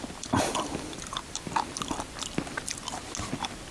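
A person chewing food close to the microphone, with many small clicks and wet mouth sounds; the sound cuts off suddenly near the end.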